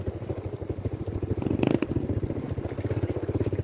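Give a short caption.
Small motorcycle engine running steadily while riding, its level rising and falling.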